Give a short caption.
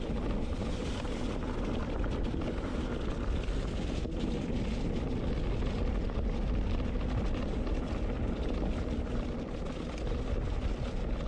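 Mountain-bike riding noise: wind on the microphone and the tyres and bike rattling over the trail.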